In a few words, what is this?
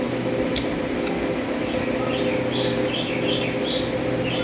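bird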